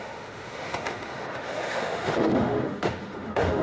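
Skateboard wheels rolling on concrete, growing louder toward the middle, then two sharp clacks of the board hitting the ground near the end.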